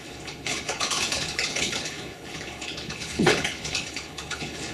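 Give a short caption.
Old hand-crank meat grinder at work as raw gar fish is pushed through it: clanking and scraping.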